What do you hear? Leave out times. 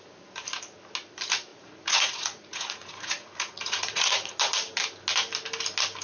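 Lipstick and lip gloss tubes clicking and clattering against each other and a clear acrylic organizer tray as they are picked up and set down in rows, in many quick, irregular taps.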